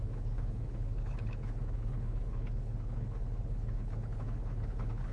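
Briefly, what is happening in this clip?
Steady low road and engine rumble heard inside a slowly moving car's cabin, with scattered light ticks.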